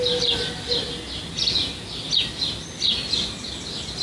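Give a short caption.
Dawn birdsong: many small birds chirping and singing in quick high notes throughout.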